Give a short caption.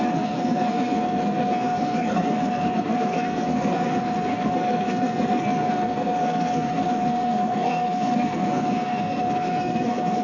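A passenger train runs through a level crossing, its rail noise mixed with idling motorbike engines, while a steady warning tone from the crossing signal sounds.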